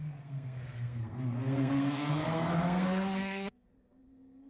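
Rally car engine at full throttle, growing louder as it approaches, its pitch dipping once at a gear change about a second in and then climbing steadily. It cuts off suddenly about three-quarters of the way through, leaving only a fainter, steady engine note.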